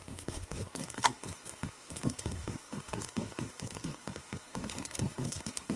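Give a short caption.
Screwdriver backing Phillips screws out of a plastic central-vac hose handle: a long run of small, quick clicks and ticks.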